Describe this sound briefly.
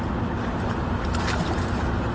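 Steady wind and small waves lapping on a stony lakeshore, with a steady low hum underneath and a few faint clicks.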